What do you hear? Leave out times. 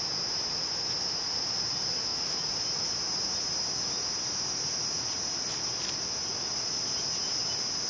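Insect chorus, crickets, making a steady high-pitched continuous trill.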